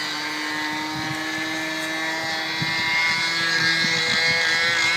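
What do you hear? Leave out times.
Radio-controlled Seagull 40 model airplane's engine buzzing as it flies overhead. The pitch rises and falls with the throttle and the plane's passes.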